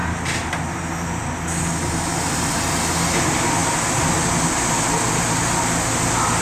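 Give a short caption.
Interior of a Nagoya Municipal Subway 3000 series train car running between stations.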